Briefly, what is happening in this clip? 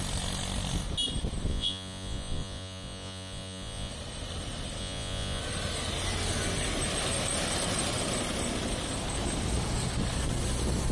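Mahindra 575 DI tractor's four-cylinder diesel engine running steadily under a heavy sugarcane load, growing louder as it approaches and passes.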